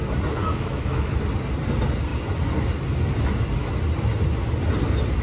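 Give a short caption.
Electric local train running on the rails, heard from inside the passenger car: a steady rumble of the wheels with scattered clacks over the rail joints.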